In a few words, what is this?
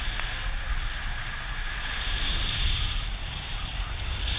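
wind noise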